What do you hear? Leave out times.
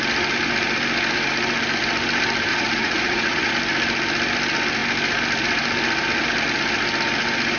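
Film projector running steadily as home-movie footage is shown, a continuous mechanical running noise with no changes.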